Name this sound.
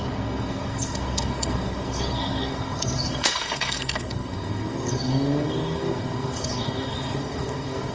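pellet gun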